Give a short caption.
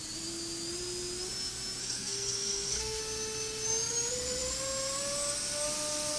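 Racerstar 2205 2300 kV brushless drone motor spinning on a motor test, its whine rising in small steps as the throttle is raised.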